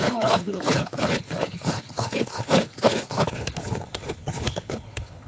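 Coconut halves being scraped against hand coconut graters: quick, rhythmic rasping strokes, several overlapping at once.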